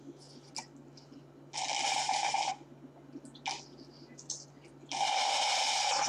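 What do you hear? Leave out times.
A child slurping a drink through a plastic straw.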